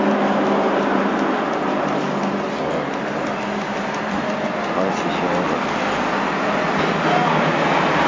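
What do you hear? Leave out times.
Steady background din with indistinct voices in it.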